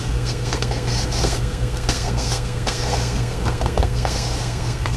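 Cardstock and paper rustling and sliding as hands fold a paper pocket flap over recipe cards and press it down, with scattered light clicks and taps. A steady low hum runs underneath.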